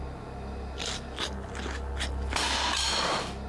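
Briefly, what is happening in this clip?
A steady low hum with a few sharp clicks.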